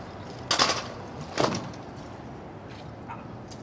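Two sharp crashes about a second apart from a massed rank of soldiers moving their rifles together in a present-arms drill for a royal salute.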